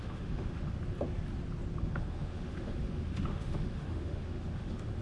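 Wind buffeting the microphone and choppy water lapping against a fishing kayak's hull, with a few light clicks and knocks.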